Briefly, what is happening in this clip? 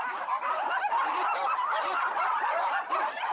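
Many small breeding dogs in rows of raised wire kennel cages barking and yapping all at once in a constant, overlapping din.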